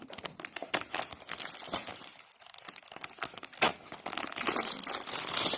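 Clear cellophane wrapping crinkling and crackling as it is cut with scissors and pulled back by hand, with one sharper crack about three and a half seconds in.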